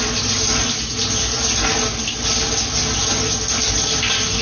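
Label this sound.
water tap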